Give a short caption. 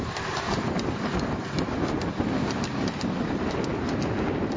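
Miniature-gauge steam locomotive and its train of open passenger wagons running past close by.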